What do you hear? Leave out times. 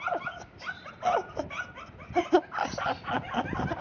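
A young woman laughing hard in quick, high-pitched bursts that repeat.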